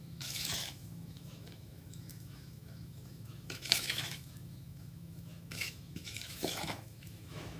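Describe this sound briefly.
Silicone spatula scraping and folding thick brownie batter against the sides of a plastic bowl: faint, irregular wet scrapes, a few sharper strokes among them, over a low steady hum.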